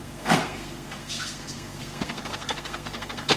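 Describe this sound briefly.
Havanese puppies playing and wrestling on a tile floor: irregular clicking and scrabbling of claws on the tiles and knocks of toys, with a few short puppy yips and growls now and then.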